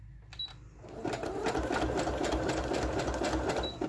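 Brother electric sewing machine stitching a zigzag seam through paper. It starts about a second in, runs at an even fast pace, and stops just before the end. There is a single click shortly before it starts.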